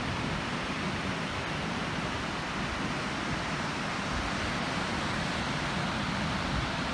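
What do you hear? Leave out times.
Steady wash of breaking ocean surf, with wind gusting on the microphone as a low, uneven rumble.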